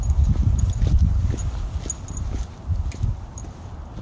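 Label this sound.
ambience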